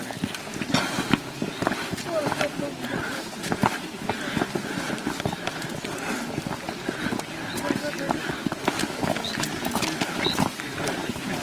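Footsteps of several people walking on a stone-paved path, a scatter of irregular taps and scuffs, under indistinct chatter of other people.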